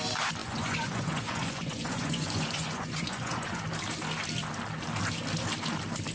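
Kitchen tap running steadily into a stainless steel sink, the stream splashing over a bunch of chives being rinsed by hand.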